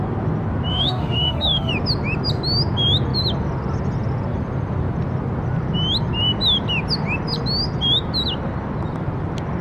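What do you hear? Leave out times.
Oriental magpie-robin singing: four bouts of quick, varied whistled phrases.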